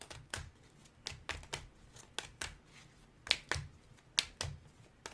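A deck of tarot cards being shuffled hand over hand: a steady run of sharp card clicks and slaps, about two or three a second, with two louder slaps past the middle.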